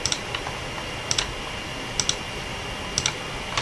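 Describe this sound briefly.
Computer mouse buttons clicking at irregular intervals, a couple of dozen short sharp clicks, over a steady faint background hiss.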